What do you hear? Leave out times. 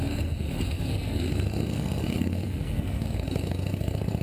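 Street traffic heard from a bicycle: car engines idling and pulling away, one rising in pitch as it speeds up. Later comes a steady rush of wind on the microphone as the bike rides along.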